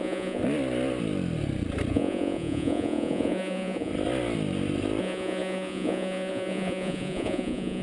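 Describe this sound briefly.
Yamaha YZ250F dirt bike's four-stroke single-cylinder engine under way on a trail.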